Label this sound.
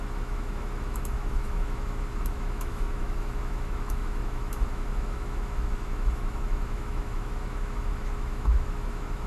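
computer mouse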